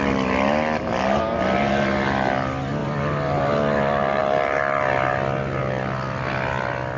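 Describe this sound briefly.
4x4's engine revving hard under load as it powers up a soft sand dune, its pitch gliding and stepping up and down.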